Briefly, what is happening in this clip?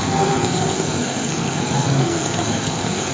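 Chhana kofta balls deep-frying in refined oil in an aluminium kadai: a steady sizzle, with a few faint clicks as a spoon turns them in the pan.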